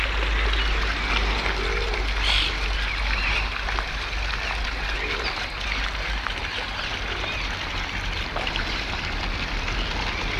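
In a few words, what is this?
birds and fountain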